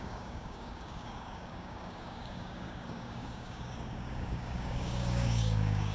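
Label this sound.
motor vehicle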